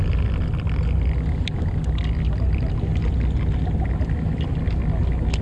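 Charter fishing boat's engine running steadily, a continuous low rumble, with a couple of faint light clicks.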